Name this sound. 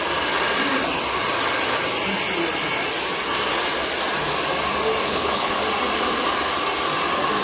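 hair dryer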